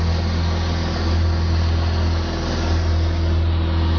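Boat's outboard motor running steadily under way, a constant low drone over a steady hiss of wind.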